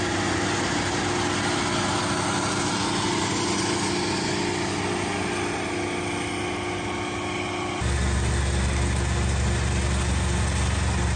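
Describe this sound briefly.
Big Bud 450 tractor's diesel engine running steadily under load while pulling a moldboard plow, a deep drone with several steady tones.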